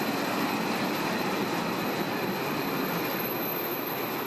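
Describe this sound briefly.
Long freight train of hooded steel-coil wagons rolling past close by, with wheels rumbling and clacking over the rail joints.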